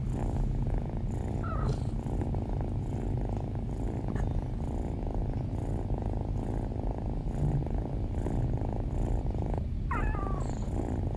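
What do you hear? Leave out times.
Domestic cat purring steadily while being stroked, broken by about six short, soft meows: affectionate meows asking to be petted.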